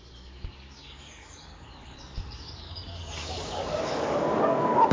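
Outdoor ambience of birds chirping, with two soft thumps in the first half. A wash of noise swells over the last two seconds, and a sudden loud sound breaks in right at the end.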